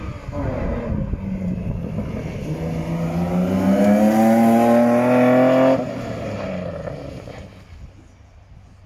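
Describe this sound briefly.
BMW E36 Compact's 2.8-litre straight-six revving hard under acceleration: two long rising pulls that cut off sharply when the throttle is lifted.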